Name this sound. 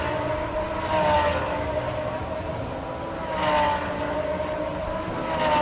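race car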